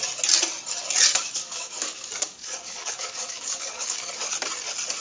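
Wire balloon whisk beating a thin mix of milk, flour, sugar and egg yolks in a metal cooking pot, the wires scraping and clattering against the pot's bottom and sides in quick, continuous strokes.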